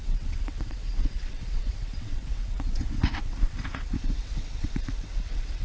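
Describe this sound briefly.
Footsteps on rock: a run of irregular knocks and scuffs as someone walks over a rocky shore, with a steady low rumble underneath and a few short, louder rushes.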